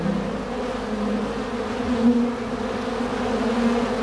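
Honeybees buzzing around an open hive box while its frames are lifted out: a steady hum that wavers slightly in pitch.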